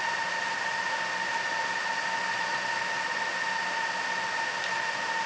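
Cooling fans of a Tyan Transport GT24 1U rackmount server spinning at about 10,000 RPM: a steady rushing noise with a steady high whine. A faint click about four and a half seconds in.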